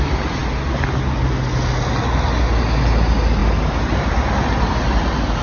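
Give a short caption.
Road traffic going by on a town street.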